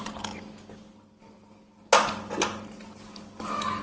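A metal spoon is set down against a ceramic bowl at the table, giving two sharp clinks a little over two seconds in. A steady low hum runs underneath.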